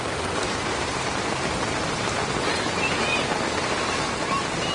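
Heavy rain falling steadily on outdoor paving and pool water.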